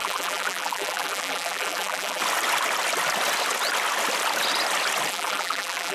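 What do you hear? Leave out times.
Steady running-water sound like a flowing stream, an even hiss with no breaks.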